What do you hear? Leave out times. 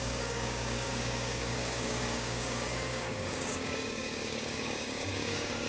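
Woodland Mills HM122 portable bandsaw mill cutting a pine log: the mill's gas engine runs steadily under load as the band blade saws through the log. The low hum shifts several times.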